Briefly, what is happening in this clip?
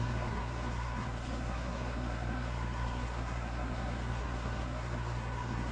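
Universal U650 tractor's four-cylinder diesel engine running steadily under load while pulling a seed drill, heard from inside the cab.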